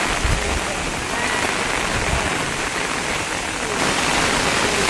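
Steady rain falling, an even hiss, with a brief low thump about half a second in.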